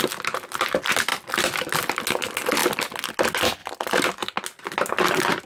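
Clear plastic blister tray crackling and crinkling in irregular clicks as fingers pry a large, stuck toy piece out of its moulded slot.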